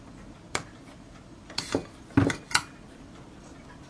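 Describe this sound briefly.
Scattered small clicks and taps of small plastic kit parts and tools being handled on a workbench, about six over the stretch.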